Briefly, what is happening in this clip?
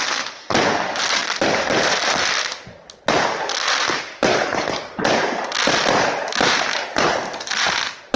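Aerial fireworks going off in quick succession: sharp bangs of bursting shells, one after another, with crackling between them.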